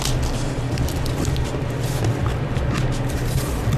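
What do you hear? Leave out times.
Knife blade cutting and scraping through packing tape and plastic wrap on a cardboard box: scattered clicks and crackles.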